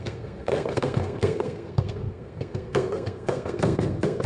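Aerial firework shells bursting in a quick, irregular run of sharp bangs, some coming in clusters less than half a second apart.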